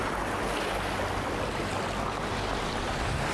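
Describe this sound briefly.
Sea waves washing and breaking against rocks, a steady surf with wind buffeting the microphone.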